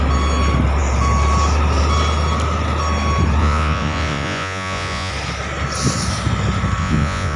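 Reversing alarm on heavy earthmoving machinery beeping about once a second, over the low drone of diesel engines that eases about halfway through.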